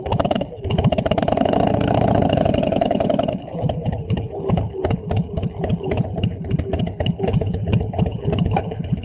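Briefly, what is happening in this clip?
Harley-Davidson V-twin motorcycle engine running under way.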